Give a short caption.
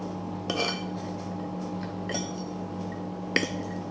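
Metal spoon and fork clinking and scraping on a plate of fried rice while eating, about six separate clinks, over a steady low hum.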